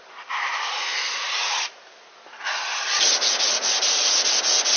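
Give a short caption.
A cleaning wipe rubbed hard back and forth across an iPad Pro's screen, making a scratchy rubbing sound.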